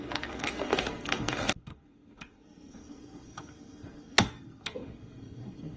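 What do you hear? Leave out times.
A metal spoon clinking and tapping against a stainless steel hot pot.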